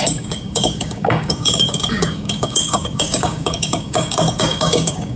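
Cutlery and glassware clinking against plates and dishes: a quick, irregular run of sharp clinks, some with a brief ring, coming thickest about three to five seconds in.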